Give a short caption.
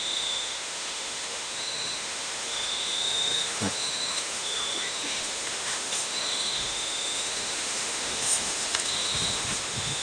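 Crickets chirping: short chirps at a high, steady pitch, repeated irregularly over a steady outdoor hiss, with a few faint clicks.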